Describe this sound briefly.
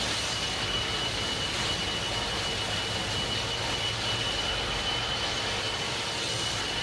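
Gas turbines of a TriCat 45M high-speed catamaran ferry running steadily with a high whine, over the rushing churn of its waterjets as it manoeuvres to berth.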